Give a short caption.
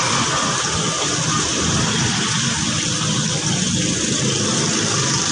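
Steady hum of an aquarium air pump with air stones bubbling in the tank.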